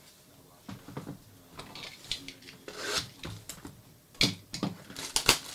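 Plastic shrink wrap being torn and peeled off a trading card box, with crinkling and scattered sharp snaps that grow more frequent and louder near the end.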